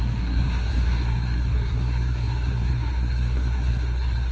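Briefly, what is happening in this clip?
Piper PA-18 Super Cub seaplane's piston engine and propeller running steadily at low power while taxiing on the water, heard from inside the cockpit.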